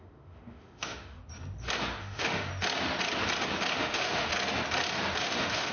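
Impact driver hammering a U-bolt nut tight on a golf cart's rear leaf spring through a swivel socket extension. It starts about one and a half seconds in, after a couple of clicks as the socket goes onto the nut, and runs on as a loud rattle of quick pulses.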